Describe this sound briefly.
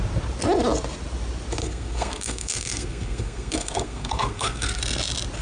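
Foil lid being peeled off a plastic yogurt cup: scattered crinkling and tearing noises.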